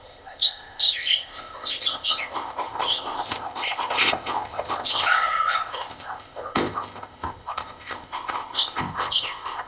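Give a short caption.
Domestic chickens just let out of a crate.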